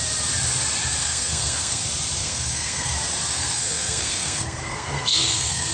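Airbrush hissing steadily as it sprays paint. The hiss stops for about half a second near the end, then starts again with a short sharp burst.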